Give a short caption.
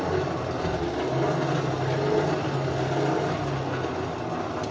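Blacksmith's forge running steadily while the steel knot heats, with a low hum under the noise.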